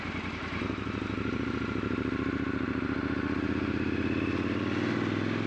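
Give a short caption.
Triumph Scrambler 1200 XC's 1200 cc parallel-twin engine heard from the rider's seat.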